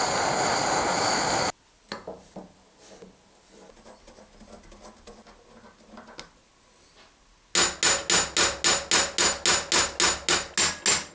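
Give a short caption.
A blowtorch hisses briefly on the rust-seized gear nut of an antique cast-iron potato peeler.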